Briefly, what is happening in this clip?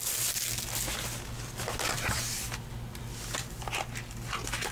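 Plastic wrapping and foil trading-card packs crinkling in the hands, with irregular rustles and small clicks, as a hobby box of baseball cards is opened and its packs handled.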